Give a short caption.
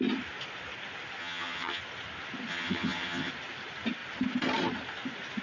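Hands rubbing and pressing a raw whole duck in a large aluminium basin: irregular soft thuds and a few sharp taps of the bird and hands against the metal.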